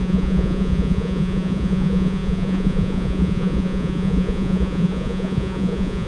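Steady cabin drone of a Boeing 717-200 taxiing, its two tail-mounted Rolls-Royce BR715 turbofans at idle, with a constant low hum.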